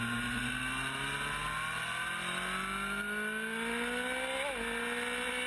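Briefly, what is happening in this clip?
Race motorcycle's engine heard from onboard at speed. Its pitch falls as the bike slows for corners and climbs again as it accelerates out, with about four brief breaks in the note at gear changes, over steady wind rush.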